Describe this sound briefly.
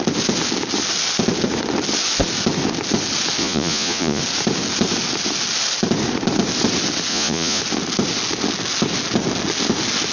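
Aerial fireworks bursting overhead into crackling stars.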